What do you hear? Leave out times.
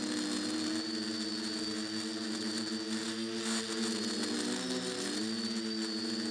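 Quadcopter's four electric motors and propellers running close to the microphone, a steady multi-tone propeller buzz with a high motor whine on top.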